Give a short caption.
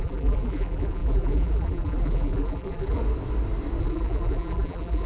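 HermeLijn tram under way on street track, heard from inside the cab: a steady low rumble of wheels on rails.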